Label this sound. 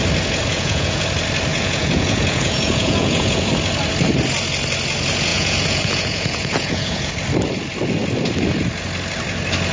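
car engine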